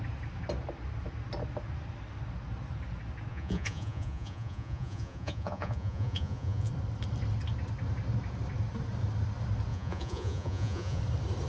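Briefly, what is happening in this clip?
Cooking in a cast-iron wok on a wood-fired stove: sharp knocks and clicks of a bowl and a wooden spatula against the metal as a lump of fat goes into the hot oil.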